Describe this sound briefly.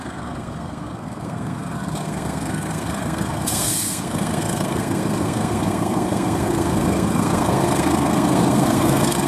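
GE diesel-electric locomotive hauling a long train of cement hopper wagons, its diesel engine running steadily and growing louder as it approaches.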